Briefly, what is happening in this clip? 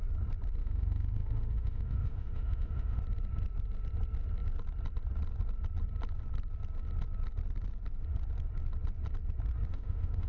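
Quad bike (ATV) engine running as it is driven along a snowy forest track, heard as a heavy low rumble from the mounted camera's microphone.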